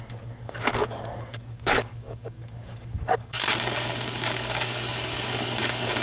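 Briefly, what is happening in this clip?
Abrasive chop saw running and grinding through a bundle of steel chainsaw chain.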